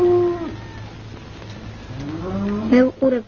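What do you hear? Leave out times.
A rooster crowing: a few long, drawn-out crows that fall in pitch at their ends, over a steady low hum.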